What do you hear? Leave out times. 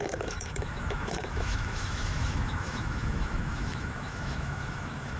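Camera being handled and set in place.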